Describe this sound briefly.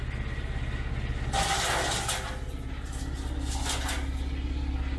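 Eberl SH 20 stationary chopper running with a steady low hum, with several loud rushing bursts.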